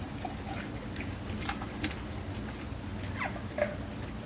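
A utensil scraping and clicking against the inside of an opened tin can as sauerkraut is worked out of it into a stainless steel pot: a few light, scattered clicks.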